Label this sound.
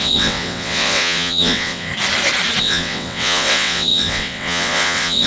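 mask machine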